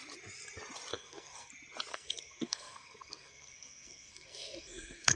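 Food being served and eaten by hand: scattered faint clicks and rustles of plates and food, with one sharper click about four and a half seconds in and a louder rustle near the end.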